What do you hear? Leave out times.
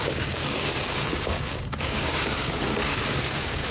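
Paper crinkling and rustling steadily as a present is unwrapped, with a few sharper crackles mixed in.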